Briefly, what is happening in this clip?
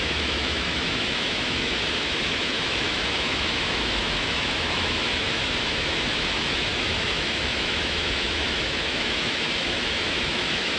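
Lancework firework picture burning with a steady, even hiss from its many small lances.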